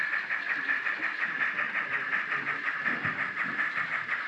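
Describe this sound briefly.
Model steam locomotive on a railway layout giving a steady, evenly pulsed hissing beat, like a fast steam chuff, over faint crowd chatter.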